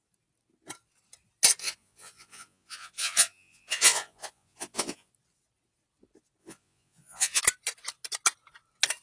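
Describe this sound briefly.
Foil wrapper of a Pokémon card booster pack crinkling and tearing in short, irregular crackles as the pack is opened.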